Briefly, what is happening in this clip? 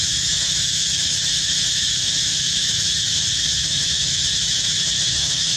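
Steady high-pitched insect chorus, unchanging throughout, over a low steady hum.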